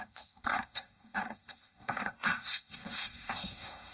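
Large tailor's shears cutting through fabric along a curved line: a series of short, crisp snips about every two-thirds of a second, the sharpest a little past halfway.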